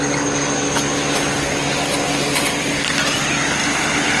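Steady outdoor background noise with a low hum and a faint high steady tone. There are light handling clicks about three seconds in and twice near the end.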